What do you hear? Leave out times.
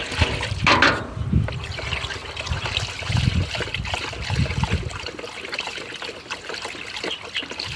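Liquid sloshing and trickling as a stick stirs a water-based plant-treatment mix in a metal watering can, with soft knocks of the stick against the can.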